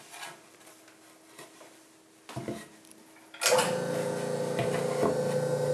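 A short knock, then a bench scroll saw switched on a little over halfway through, running steadily with a hum of several steady tones and a few light clicks as its thin blade saws up and down beside a wooden guqin board.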